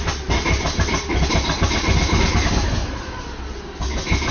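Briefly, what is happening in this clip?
Diesel engine of a Northern Ireland Railways Class 450 'Thumper' DEMU, an English Electric four-cylinder unit, starting up after three years out of use and running with a deep, throbbing note.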